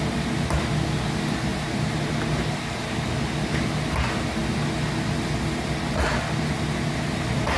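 Hinson short-throw shifter on a C5 Corvette's six-speed manual gearbox being moved by hand through the gates, clunking into gear five times at uneven intervals over a steady low hum.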